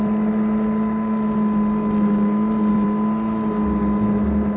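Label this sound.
RC boat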